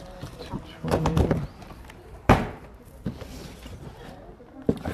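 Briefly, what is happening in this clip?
Indistinct voices in a shop.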